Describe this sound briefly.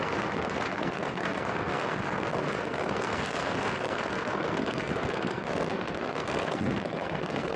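Many fireworks and firecrackers going off at once, their pops and crackles merging into a steady, dense din with no pauses.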